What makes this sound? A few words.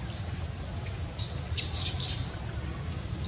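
baby monkey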